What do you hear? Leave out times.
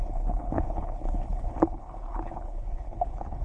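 Muffled underwater rumbling and gurgling, with many scattered knocks, heard through a GoPro held under the surface of a shallow rocky creek.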